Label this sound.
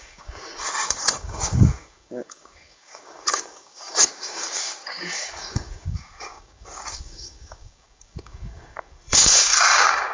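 rifle shot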